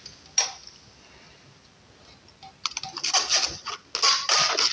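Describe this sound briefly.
Perforated metal skimmer spoon scraping and tapping on a fine wire-mesh strainer, pressing boiled grape pulp through to squeeze out the juice. Irregular runs of scratchy scrapes and clicks.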